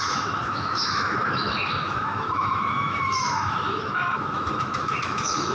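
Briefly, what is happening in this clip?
Small birds chirping throughout.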